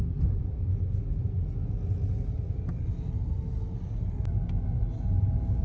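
Steady low road rumble of a moving car heard from inside its cabin, with a few faint ticks.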